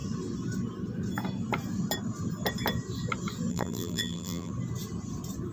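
Light metallic clicks and clinks, about a dozen scattered over a few seconds, from hand-handling of a scooter's CVT drive belt and pulley, over a low steady background rumble.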